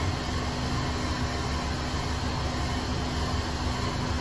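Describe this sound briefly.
Handheld hair dryer running steadily on short hair: an even rush of blown air with a faint steady motor hum.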